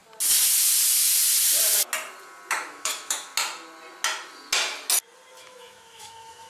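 Vegetables sizzling in hot oil in a steel pan: a loud, steady hiss for about a second and a half that cuts off abruptly, then a string of about eight short sizzling bursts as they are stirred with a spoon.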